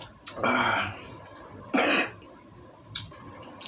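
A man coughing and clearing his throat after gulping warm tea: a raspy burst about half a second in, then one sharp, louder cough about two seconds in.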